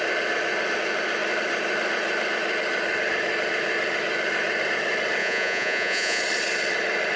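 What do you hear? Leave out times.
Simulated diesel truck engine from the sound module of an RC scale Scania 113 truck, running steadily through a small speaker with little deep bass.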